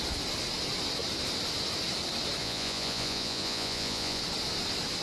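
Steady chorus of night insects, an unbroken high shrill drone over an even hiss.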